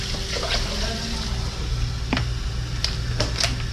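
A knife cutting and scraping along a large yellowtail snapper's backbone and ribs as the fish is deboned, with a few sharp clicks in the second half as the blade meets bone. A steady appliance hum runs underneath.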